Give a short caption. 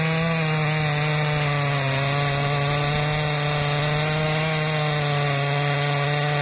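Two-stroke petrol chainsaw cutting into the trunk of a standing teak tree.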